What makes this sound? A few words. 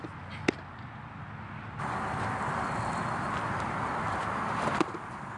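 catcher's mitt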